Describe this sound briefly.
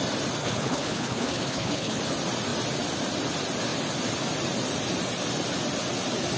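A waterfall with two falls plunging into a rock pool, the water rushing steadily and evenly.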